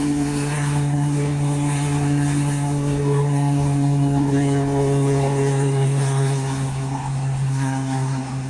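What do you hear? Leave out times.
Twin Otter floatplane's two turboprop engines and propellers droning at high power as it skims across the water, a steady low hum with a stack of overtones. It swells as the plane passes, dips slightly in pitch.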